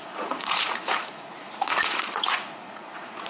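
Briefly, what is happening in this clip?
Light-blue slime being squeezed, folded and pressed by hand.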